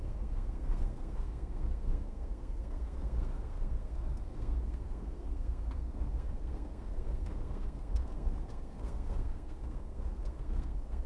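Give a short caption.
Car driving: a steady low rumble of road and engine noise heard from inside the cabin.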